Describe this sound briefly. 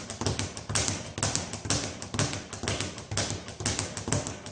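Speed bag being punched continuously, rebounding off its round platform in a fast, steady rattle of strikes.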